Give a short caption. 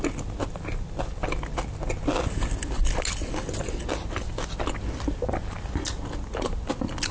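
A person chewing a mouthful of shawarma: faint, irregular wet clicks of the mouth.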